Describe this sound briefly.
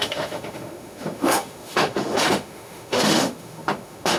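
Metal engine parts being handled on a workbench: irregular knocks and clinks as a small engine's crankshaft, camshaft and aluminium block are picked up, set down and turned over.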